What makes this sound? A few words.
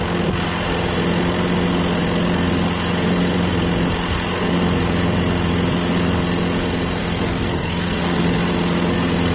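lawnmower engine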